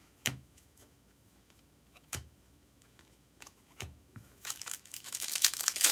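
Three sharp knocks as trading cards are handled, then a 2023 Panini Select baseball card pack's foil wrapper is torn open, crinkling densely for about two seconds near the end.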